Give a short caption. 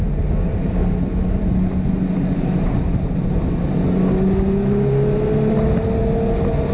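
Snowmobile engine running at trail speed, its pitch rising and falling with the throttle, over a steady low rumble of wind on the microphone.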